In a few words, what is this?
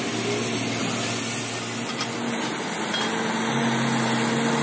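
machinery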